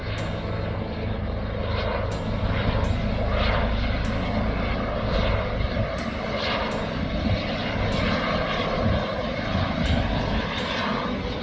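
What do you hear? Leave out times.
AgustaWestland AW139 twin-turbine helicopter hovering low, its main rotor and turbines giving a loud, steady noise with a deep rumble underneath.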